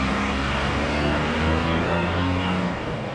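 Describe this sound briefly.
Tour bus telolet horns, multi-tone air horns, playing tunes in quick stepped notes over bus engines and road traffic.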